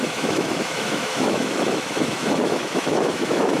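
Wind blowing across the microphone outdoors: a steady rushing noise with irregular gusts.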